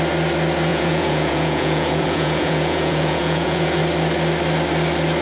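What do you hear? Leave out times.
Tractor engine and straw blower running steadily while blowing straw out of the chute across the ground.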